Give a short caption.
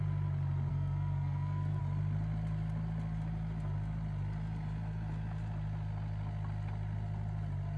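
Small crawler bulldozer's diesel engine running steadily under load as the dozer pushes and spreads dirt with its blade.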